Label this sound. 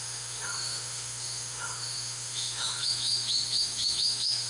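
kingfisher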